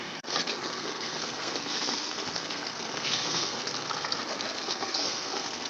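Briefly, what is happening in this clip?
Fish curry simmering in a kadai.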